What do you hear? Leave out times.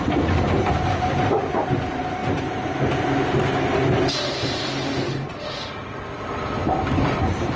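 Chinese log-peeling machine running, its electric motors and spiral steel rollers turning a log against the cutter: a loud, continuous, rough mechanical rattle.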